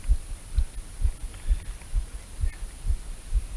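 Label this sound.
camera thumping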